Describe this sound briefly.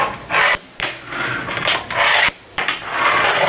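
A fingerboard being ridden across a desk top: its small wheels rolling and scraping on the surface, broken by many sharp clacks as the board strikes the desk.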